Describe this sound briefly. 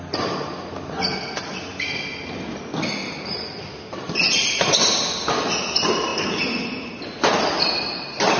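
Badminton doubles rally in an echoing hall.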